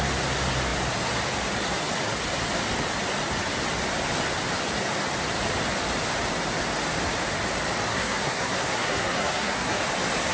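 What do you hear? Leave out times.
Steady rushing of white water at the Eisbach standing river wave, an even, unbroken noise of water pouring over the step in the channel.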